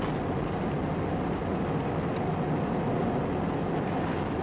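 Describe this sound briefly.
Airbus A320's jet engines running at takeoff thrust, a steady rumble heard from the cabin over the wing through the takeoff roll and climb-out.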